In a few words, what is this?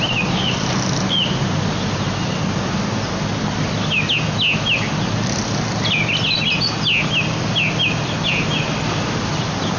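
bird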